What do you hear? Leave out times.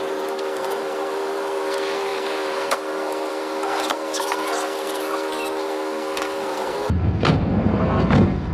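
A steady mechanical hum of several low tones, with a few faint clicks.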